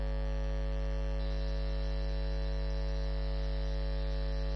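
A faint, steady low electrical hum with no strokes or impacts, joined about a second in by a thin, faint high whine.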